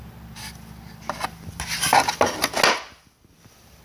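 A brass rifle cartridge (.458 Winchester Magnum) and shotgun shells being handled in a wooden box: a series of light clicks and knocks over the second half, the sharpest just before the end.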